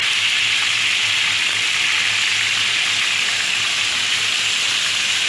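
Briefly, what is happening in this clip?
Slices of salt-and-lemongrass-marinated meat frying in hot oil in a wok: a steady, even sizzle.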